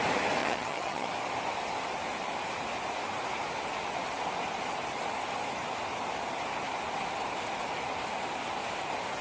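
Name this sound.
rain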